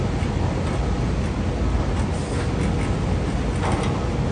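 Steady low rumble of the tanker's machinery heard on deck, mixed with wind, and a faint steady hum above it.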